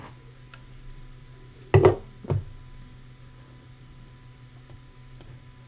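Two swallowing gulps while drinking from a can, about one and a half seconds in and half a second apart, over a few faint mouse clicks.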